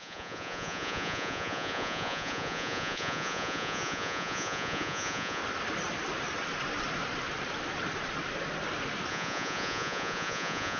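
Steady outdoor ambience of a flowing creek, a low even rush of water, with a small bird chirping faintly in a regular series and one sharp click about three and a half seconds in.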